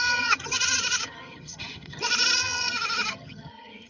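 Young Pashmina goat kid bleating twice: a high, quavering bleat in the first second and a second one about two seconds in.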